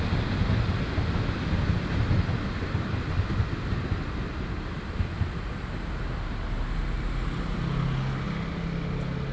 Traffic Sound, Traveling by train
Binaural recordings
Sony PCM D50 + Soundman OKM II